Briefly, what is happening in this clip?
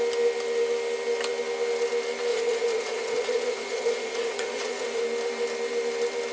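Besan pakoras deep-frying in hot oil in a steel kadhai. The oil sizzles and crackles, and a metal spoon clinks and scrapes against the pan, all over a steady machine hum.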